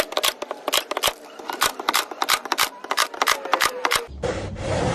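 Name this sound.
nail gun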